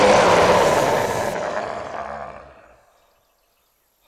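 A long scream over a loud rushing roar, both fading away over about three seconds into near silence.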